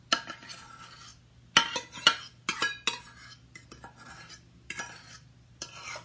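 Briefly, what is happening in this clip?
A metal fork scraping and clinking against stainless steel mixing bowls in a run of short, irregular strokes, as dressing is scraped out of one bowl into another. A faint steady hum runs underneath.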